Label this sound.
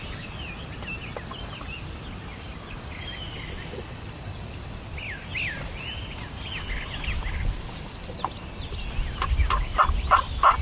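turkey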